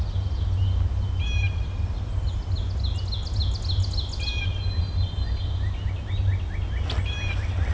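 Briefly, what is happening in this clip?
Several songbirds singing in the dawn chorus, short repeated phrases and trills from different birds, over a steady low rumble.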